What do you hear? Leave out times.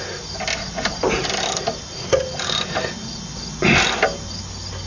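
Hand ratchet clicking and metal tools clinking in irregular bursts as the alternator's adjustment-bracket bolt is tightened to take up a fan belt that has been slipping.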